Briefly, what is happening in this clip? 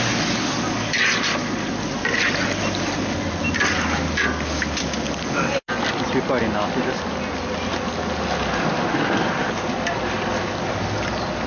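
Metal spatula and perforated skimmer scraping and stirring raw chicken pieces in a large steel wok, in repeated strokes, with the chicken frying over a turned-up flame.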